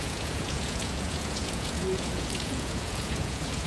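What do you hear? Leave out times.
Steady rain falling on wet paving stones, a dense hiss full of small drop ticks, with water running off an overhead roof edge and splashing onto the tiles close by.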